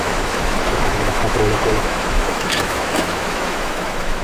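Steady rushing of a mountain river, with two faint clicks about three seconds in.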